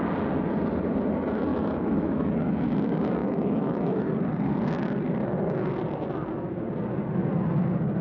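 Twin Klimov RD-33 turbofan engines of a MiG-29 Fulcrum flying a slow, nose-high, high angle-of-attack pass: a loud, steady jet roar that dips slightly about six and a half seconds in.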